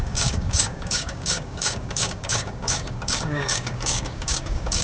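Ratchet wrench clicking in a steady rhythm, about three clicks a second, as it is swung back and forth to tighten a fitting under the truck. The clicking stops near the end.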